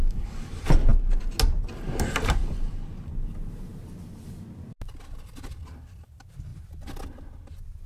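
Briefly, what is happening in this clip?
A plywood drawer being pushed in and pulled out on metal soft-close drawer slides.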